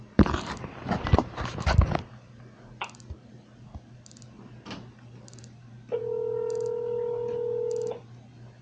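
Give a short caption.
A phone's ringback tone from its earpiece.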